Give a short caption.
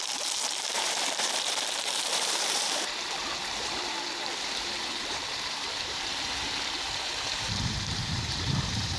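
Running water, a steady rushing flow.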